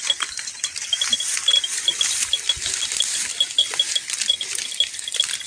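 Goats grazing: frequent irregular crisp clicks and rustles of grass being torn and chewed, with a high chirp repeating in the background.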